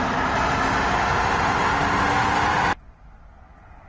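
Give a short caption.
A Mercedes electric test car's wheel and tyre spinning up on chassis dynamometer rollers. It makes a rushing whir that grows louder, with faint whining tones climbing in pitch as the speed builds.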